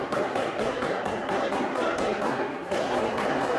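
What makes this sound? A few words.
power hammer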